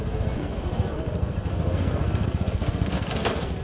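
Busy street ambience: a vehicle engine running close by under a steady low rumble, with voices of passers-by, swelling a little louder midway.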